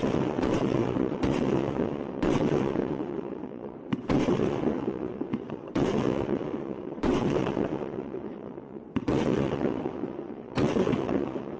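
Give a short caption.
A 215-shot fireworks cake firing.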